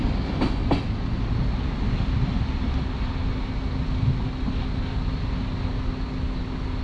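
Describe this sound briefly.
A train passing close by.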